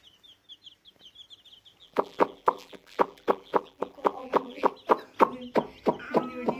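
Baby chicks peeping faintly in short, high calls, then, from about two seconds in, a hen clucking loudly and rapidly, about four clucks a second.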